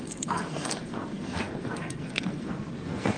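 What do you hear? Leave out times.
Dogs playing in deep snow: short scuffling and snuffling bursts as a black-and-tan dog ploughs and digs its face through the snow, with a few brief high whimpers.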